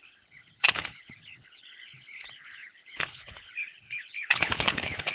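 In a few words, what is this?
parrot wings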